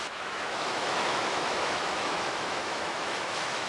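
Sea surf washing onto the shore: a steady rush of waves that swells a little under a second in.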